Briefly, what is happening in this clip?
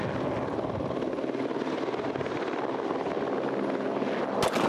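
Light helicopter flying close by, a steady rotor and turbine noise.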